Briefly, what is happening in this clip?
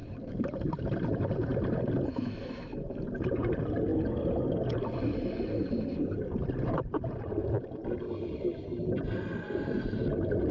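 Scuba breathing heard underwater: hissing breaths through the regulator over a low rumble of exhaust bubbles.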